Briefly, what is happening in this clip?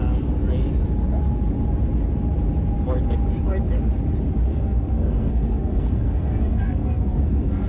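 Airliner cabin noise just after landing: a loud, steady low rumble with a thin engine whine that falls slowly in pitch throughout, as the jet engines wind down while the aircraft rolls out.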